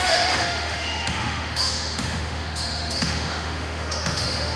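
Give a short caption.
Indoor basketball game sounds: a ball bouncing on the hardwood court, short high squeaks of sneakers and players' voices in the gym, over a steady low hum.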